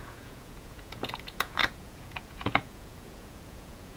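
Plastic Glue Dots roll dispenser clicking and tapping as it is handled to apply a glue dot and set down on the cutting mat: a run of sharp light clicks starting about a second in, in small clusters, ending before the last second.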